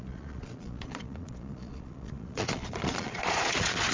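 Plastic food packaging rustling and crinkling as hands rummage through a bin of wrapped food trays and bags, starting about two and a half seconds in and loudest near the end. Underneath is a low steady hum.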